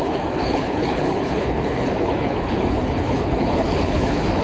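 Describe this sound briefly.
Interior running noise of a moving Budd R32 stainless-steel subway car.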